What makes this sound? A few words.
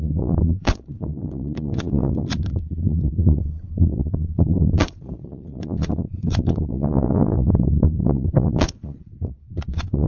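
rifle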